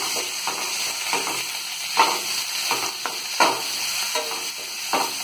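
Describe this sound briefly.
Chopped onions, green chillies and curry leaves sizzling in hot oil in a heavy metal pan while a metal spatula stirs them, scraping and knocking against the pan.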